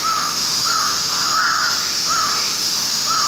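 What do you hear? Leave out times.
Outdoor park ambience fading in: crows cawing in repeated runs of short calls over a steady high insect buzz.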